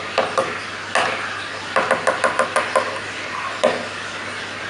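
Small plastic toy figurines being handled and set down on a wooden floor: a scatter of sharp clicks and taps, the loudest about a second in, then a quick run of about seven clicks between two and three seconds in.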